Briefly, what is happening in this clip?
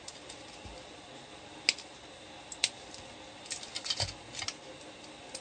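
Cylindrical lithium-ion battery cells being handled: light, irregular clicks and taps as the cells knock against one another and the bench.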